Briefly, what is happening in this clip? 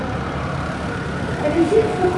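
Compact tractor engine running steadily as it tows a float.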